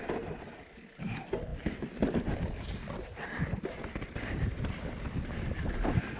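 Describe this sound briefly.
Santa Cruz Nomad mountain bike ridden fast down dirt singletrack: tyres rolling over hardpack and leaf litter, the bike rattling and knocking over bumps and rocks, with wind rushing on the microphone.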